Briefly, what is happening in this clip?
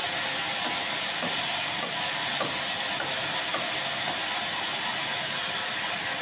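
Sawmill band saw running steadily, a loud even hiss and hum.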